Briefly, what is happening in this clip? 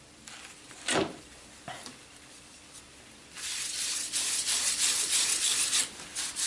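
Fingertips rubbing over a clear acrylic (Perspex) sheet where CA glue was wiped off.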